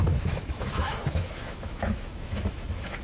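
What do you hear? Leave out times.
Two cats scuffling in and against a cardboard box.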